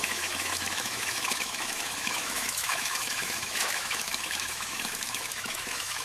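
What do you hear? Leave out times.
Tap water pouring steadily into a basin of bean sprouts while hands stir and lift the sprouts in the water, with small splashes.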